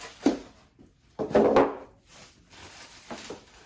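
Cardboard and plastic packaging being handled as it is pulled out of a box: a short knock about half a second in, then a loud burst of rustling about one and a half seconds in, with lighter handling noises after.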